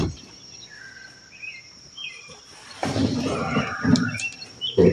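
Small birds chirping in a quiet stretch. Then clattering and scraping as a push mower is shifted about on a wooden workbench, with a sharp thump near the end.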